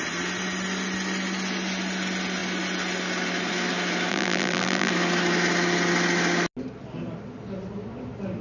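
Electric mixer grinder starting up and running at full speed, grinding millet grains to powder in its stainless-steel jar. It gives a loud, steady whirring noise with a constant hum. It switches off abruptly about six and a half seconds in.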